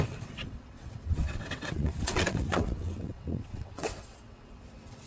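Cardboard shipping box being pulled and torn open at one end: a handful of sharp cardboard rips and knocks, with scraping and rustling between them.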